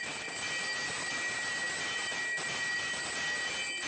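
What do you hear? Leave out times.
Temple aarti instruments (bells, gongs and drums) played together in a loud, unbroken din, with the steady ring of bells above it.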